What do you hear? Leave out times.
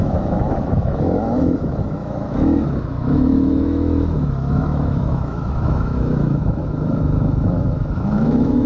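Dirt bike engine being ridden hard over a motocross track, revving up in rising sweeps several times.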